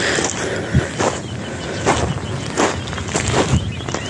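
Footsteps of a person walking over grassy, sandy ground, a soft step roughly every half second to second.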